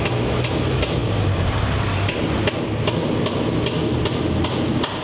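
Construction workers hammering: loud, evenly spaced hammer blows, about two and a half a second, over a steady low hum.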